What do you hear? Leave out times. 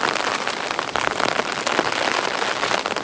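Steady heavy typhoon rain pouring down. A few gusts of wind thump on the microphone.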